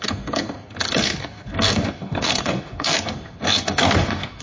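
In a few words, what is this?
ratchet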